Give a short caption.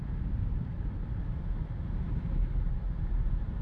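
Wind rushing through the open windows of a Jeep Wrangler on the move, over a steady low rumble of road and engine noise heard from inside the cabin.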